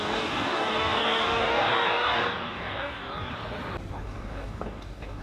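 Bentley Batur's 6.0-litre twin-turbocharged W12 engine pulling under load as the car drives away, its note rising slowly and fading by about two seconds in. It then gives way to a murmur of voices outdoors.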